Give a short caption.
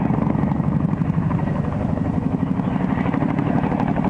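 CH-47 Chinook tandem-rotor helicopter flying in close.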